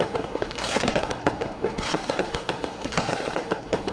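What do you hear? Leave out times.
Fireworks display: aerial shells and firecrackers going off in rapid, dense volleys of sharp bangs with crackling.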